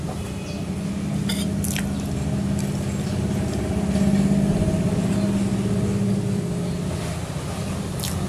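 A low engine rumble, as of a vehicle nearby, grows louder about halfway through and then eases off. A few faint clicks sound over it.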